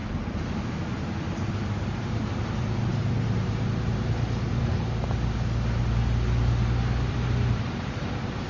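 Solaris Urbino 12 IV city bus heard from inside while driving on a wet road: steady engine drone over tyre hiss. The engine note drops away near the end.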